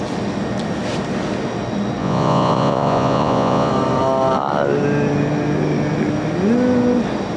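A young man's voice holds a long, drawn-out hesitation sound on one pitch for a couple of seconds, breaking upward at its end; a second short rising vocal sound follows near the end. All of it sits over a steady background hiss of room noise.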